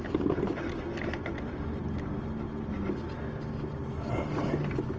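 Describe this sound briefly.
Scattered clicks, rattles and knocks of gloved hands and tools refitting an ignition coil pack onto the valve cover of a 5.3-litre V8.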